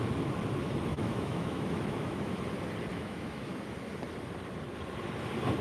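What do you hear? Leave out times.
Rough Black Sea surf breaking and washing up a beach in a steady wash of noise.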